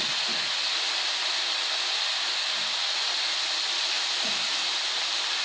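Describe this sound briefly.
Sliced pork frying in hot fat in a pan over low heat: a steady, even sizzle.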